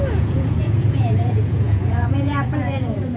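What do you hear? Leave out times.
Indistinct voices talking on and off over a steady low rumble from a motor vehicle engine.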